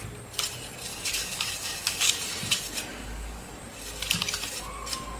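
Bristle brush scrubbing dust out of a clogged laptop cooling fan, the bristles scratching over the housing and flicking the fan's plastic blades in short spells of quick ticking and scratching, several times over.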